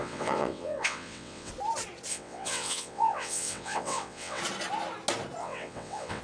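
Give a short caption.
Kitchen handling sounds: a glass olive oil bottle being handled and a metal spoon clinking against glass.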